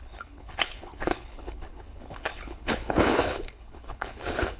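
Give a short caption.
A woman eating hot and sour sweet potato glass noodles up close: wet chewing and mouth clicks throughout.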